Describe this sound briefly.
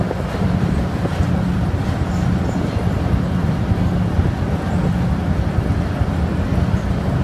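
Bucket wheel excavator at work: a heavy low rumble of the turning wheel, with rocks and spoil knocking and clattering as the buckets cut and spill.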